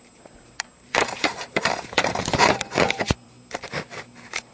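Camera being handled and set down: a run of knocks and scrapes, the three loudest about a second apart, then a few fainter ticks near the end.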